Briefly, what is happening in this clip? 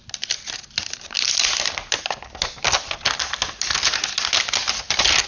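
Thin clear plastic protective film being peeled off the back panel of a Samsung Galaxy A54 phone, crackling and crinkling in irregular bursts.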